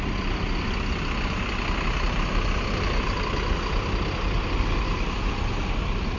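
Mercedes-Benz OH 1626 bus's rear-mounted diesel engine idling, a steady low rumble.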